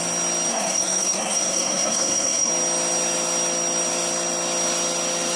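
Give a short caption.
Greenworks GPW1702 1700 PSI electric pressure washer starting up.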